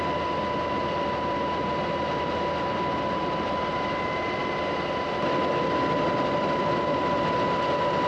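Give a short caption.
Steady aircraft engine noise with a constant high whine.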